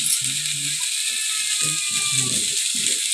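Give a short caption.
Chopped jackfruit sizzling as it fries in a metal kadhai, with a metal spatula scraping and stirring it in quick repeated strokes.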